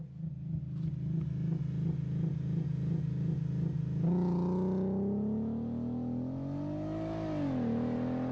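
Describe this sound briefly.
Volkswagen Passat CC's VR6 engine through a sport exhaust with Barenwald mufflers.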